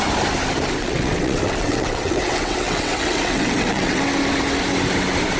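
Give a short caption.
Small Atlantic waves breaking and washing up a sandy shore in a steady rush of surf.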